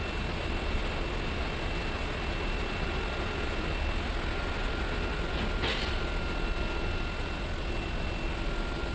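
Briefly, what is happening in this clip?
A loud, steady machine drone with a constant thin whine over it, and a couple of faint clicks.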